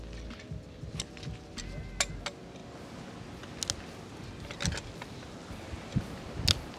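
Scattered sharp metallic clicks and clinks of brass pipe fittings and a wrench being handled while a plumbing assembly is put together, about one a second, the loudest near the end.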